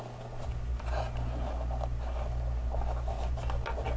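Fingers rustling and scraping a fabric scarf against card stock while pressing it into place, over a steady low hum. A sharp click comes near the end.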